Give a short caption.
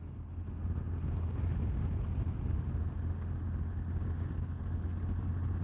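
BMW R1200GS motorcycle cruising on a paved road.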